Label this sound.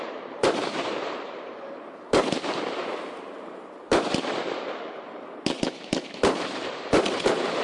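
fireworks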